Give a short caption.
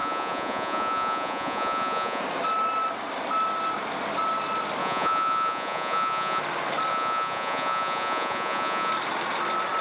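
A tanker truck's reversing alarm beeps steadily with evenly spaced short beeps as the truck backs into a tight loading bay, its engine running under them.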